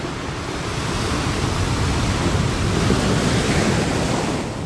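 Sea surf washing against rocks: a steady rushing that starts suddenly just after the opening, swells, and softens about four seconds in.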